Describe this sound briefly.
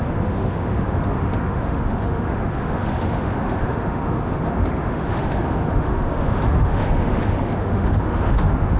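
Wind buffeting an action camera's microphone.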